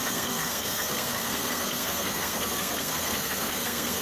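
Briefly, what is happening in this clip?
Buhrs ITM BB700 envelope inserting machine running on test: a dense, fast mechanical clatter over a steady rushing noise.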